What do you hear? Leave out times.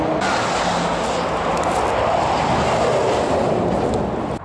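Motor vehicle noise.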